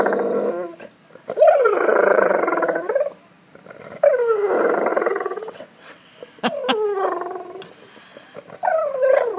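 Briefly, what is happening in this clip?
A golden retriever vocalizing in a run of about five drawn-out whines and groans, the later ones shorter and falling in pitch. The dog is fussing for its ball.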